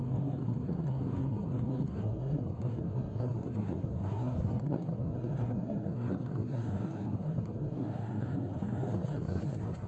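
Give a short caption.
Motorcycle engine running steadily while riding, with wind noise rushing over the microphone.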